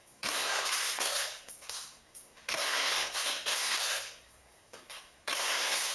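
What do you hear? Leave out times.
Double Eagle M56c spring-powered airsoft pump shotgun being loaded.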